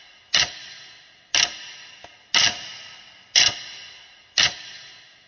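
Clock-like ticking, one sharp tick about every second, each with a short ringing tail.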